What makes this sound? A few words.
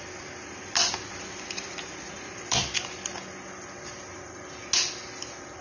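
screwdriver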